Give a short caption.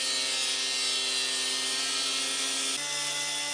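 Electric thickness planer running and planing wood: a steady motor whine over the rough rasp of the cutterhead on the boards, stepping in pitch a few times.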